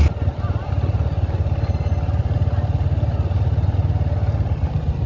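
A louder car engine hum cuts off a moment in. It gives way to a small motorcycle engine running at low speed with a fast, even putter.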